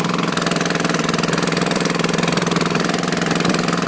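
Longtail boat engine running steadily at constant speed, a loud, even, fast-pulsing drone.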